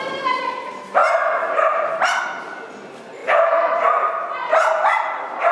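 A dog barking excitedly in high-pitched, drawn-out barks and yelps, a new one about every second or so.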